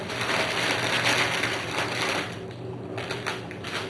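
Crinkly rustling of the sponge-finger biscuits' packaging as the biscuits are handled and taken out, lasting about three seconds. It then drops to a few light taps.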